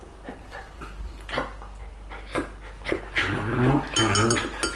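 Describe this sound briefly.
Metal teaspoon stirring honey into a glass mug of tea, clinking sharply against the glass several times, after a few soft taps and clicks.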